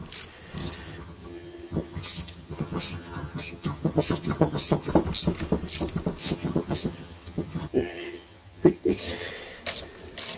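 Socket ratchet clicking in short runs, about three clicks a second, as a small 8 mm nut on a motorcycle alternator housing is backed off, with a single knock near the end.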